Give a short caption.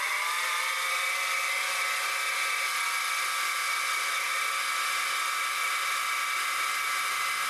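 Sieg SX2P mini mill spindle motor running while a drill bit bores a 1/8 inch hole through a small brass rod.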